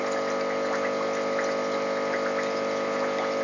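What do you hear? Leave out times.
Aquarium pump humming steadily, with faint water trickling and small ticks.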